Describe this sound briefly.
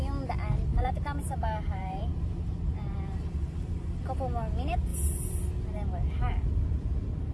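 Road noise and engine rumble inside a moving car's cabin, a steady low rumble throughout. A voice is heard briefly a few times.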